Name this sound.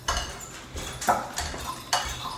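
spoon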